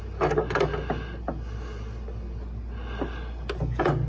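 Adjustable wrench clicking and clinking against a small nut and its bracket on a riding mower's deck engagement cable as the nut is worked loose. A few sharp metal clicks come about half a second to one and a half seconds in, and a quicker run of them near the end.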